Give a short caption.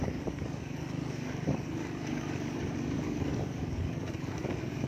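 Motorcycle engine running steadily as it is ridden over a rough dirt road, with road and wind noise.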